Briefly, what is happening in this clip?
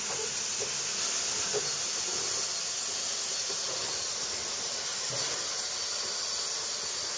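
LMS Royal Scot class steam locomotive 46100 'Royal Scot' giving off a loud, steady hiss of steam escaping low at the front near its cylinders, with no exhaust beats.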